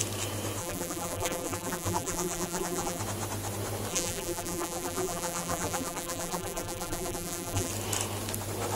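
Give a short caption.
Ballpoint pen scratching on sketchbook paper in many short, quick hatching strokes, faint, over a steady low hum.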